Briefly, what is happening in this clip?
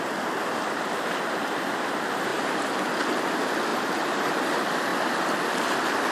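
River in flood, its muddy water rushing and churning past the bank in a steady, unbroken wash of noise.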